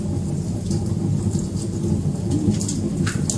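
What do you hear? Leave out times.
Wood fire crackling.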